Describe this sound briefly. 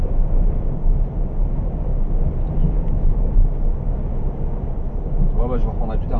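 Steady low drone of a MAN TGX semi truck's diesel engine and tyres, heard from inside the cab while cruising on a motorway.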